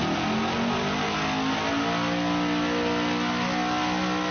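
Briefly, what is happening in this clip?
Pickup truck engine at full throttle pulling a weight-transfer sled.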